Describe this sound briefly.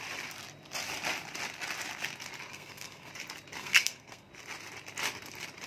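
Plastic mailer packaging being handled and opened.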